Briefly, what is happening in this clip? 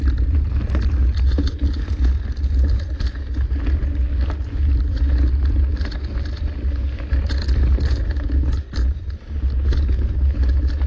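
Mountain bike ridden along a dirt singletrack: a steady low rumble of tyres rolling and air buffeting the mount, with frequent rattles and clicks from the bike over bumps.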